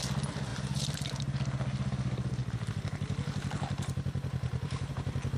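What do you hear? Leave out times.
Polaris RZR RS1's parallel-twin engine running steadily at low revs while crawling down a rock ledge, with a few knocks of tyres and chassis on rock.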